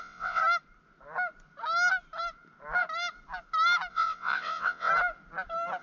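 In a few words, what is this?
goose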